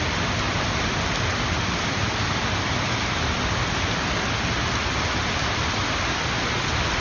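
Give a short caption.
Heavy rain falling steadily, a continuous hiss of rain on roofs and wet pavement, with a low rumble beneath it.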